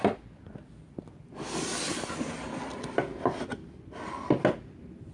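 A small painted drawer of a vanity being handled: a light knock, then a rubbing slide about two seconds in, then a few sharp clicks and knocks.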